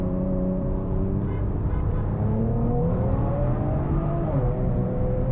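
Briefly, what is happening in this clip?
Infiniti Q50's full-bolt-on, E85-tuned twin-turbo 3.0-litre V6 (VR30DDTT) accelerating hard in a roll race from 40 mph, heard from inside the cabin. The engine's pitch climbs steadily.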